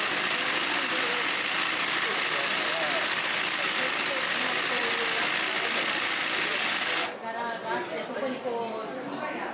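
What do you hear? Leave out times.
A yokofuri (swing-needle) industrial embroidery sewing machine running steadily while stitching.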